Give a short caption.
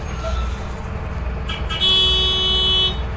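Mercedes-Benz OM-904LA diesel engine of a low-floor city bus running with a steady low rumble.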